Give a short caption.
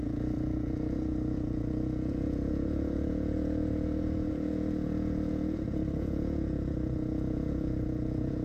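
Dirt bike engine running at a steady, fairly even pitch while riding over rough grass.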